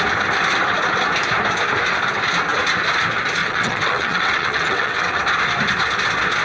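Tractor-drawn stone picker at work in the field: steady, continuous mechanical rattle and clatter of the machine running through the soil.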